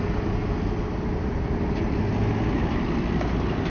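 Steady rumble of a freight train rolling away down the track, with a minivan driving past across the level crossing.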